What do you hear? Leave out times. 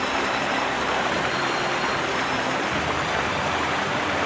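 Steady rush of a large waterfall, heavy water pouring down a rock cliff.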